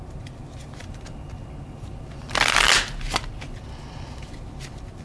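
Tarot deck being shuffled by hand: scattered soft card clicks, then a short, loud burst of shuffling about two and a half seconds in, followed by a smaller one.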